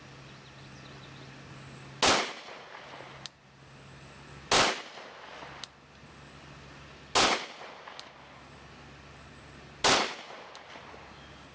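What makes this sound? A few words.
pistol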